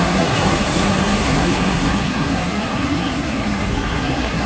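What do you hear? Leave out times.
CSX freight train with autorack and intermodal cars rolling past, wheels running on the rails in a steady, continuous noise.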